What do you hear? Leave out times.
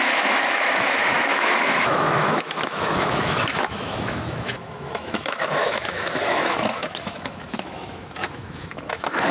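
Skateboard wheels rolling over smooth concrete with a steady rumbling hiss, broken now and then by sharp clacks of the board hitting the ground.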